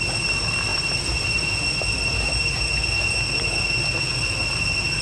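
A steady high-pitched insect drone, one even whine with overtones, over a low rumble, with a few faint clicks.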